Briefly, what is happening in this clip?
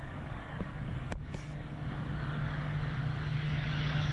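Turboprop air tanker, heavy with a load of fire retardant, on its takeoff run.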